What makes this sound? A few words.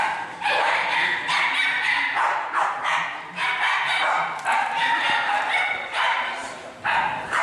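dog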